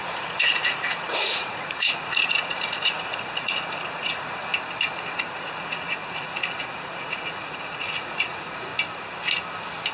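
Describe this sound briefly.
Metal camping cookware and a small canister stove being handled and set up: scattered clinks and rattles from the metal canteen cup, the stove and the gas canister.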